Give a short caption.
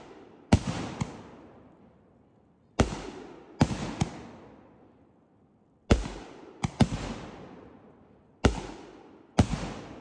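Hands of Time consumer fireworks cake firing shot after shot.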